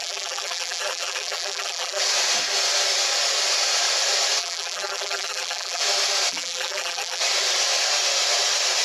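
PSB11 spirit box scanning radio bands: a steady, loud hiss of static, broken only by a couple of faint, short blips.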